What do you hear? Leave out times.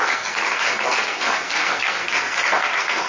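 Audience applauding: many hands clapping, starting suddenly.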